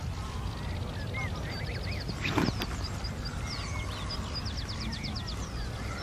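Wild birds calling around a lake: short high chirps and quick trills of high notes, with a few lower gliding calls. A short sharp noise about two seconds in.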